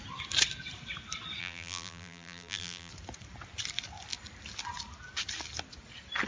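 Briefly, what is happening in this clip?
Outdoor ambience: scattered short bird chirps and irregular sharp clicks over a faint steady low rumble.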